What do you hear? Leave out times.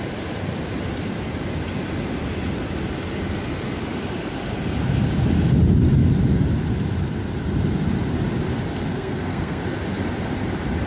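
Steady heavy rain hissing.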